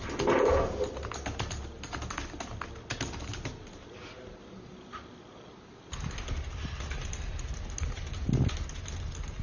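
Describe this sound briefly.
Fast typing on a computer keyboard: a dense, quick run of keystroke clicks.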